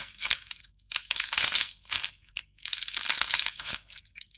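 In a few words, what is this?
clay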